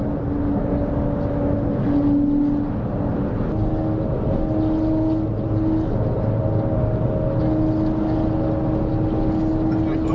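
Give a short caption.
Car engine accelerating.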